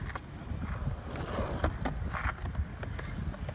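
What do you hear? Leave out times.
Skateboards rolling on concrete, a steady low rumble broken by several sharp clacks and knocks of boards and wheels hitting the ground.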